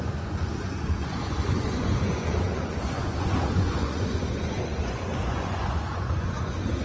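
Sea waves washing onto the shore in a steady surf, swelling gently now and then.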